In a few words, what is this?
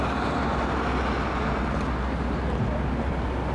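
traffic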